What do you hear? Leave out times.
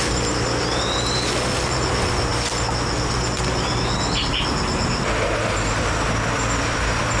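Outdoor insect chorus.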